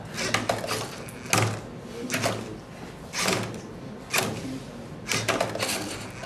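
LEGO Mindstorms NXT Rubik's Cube solving robot at work: the robot tips the cube half out of its cradle and lets it drop back, and its turntable rotates the cube. Plastic parts and the cube clatter about once a second.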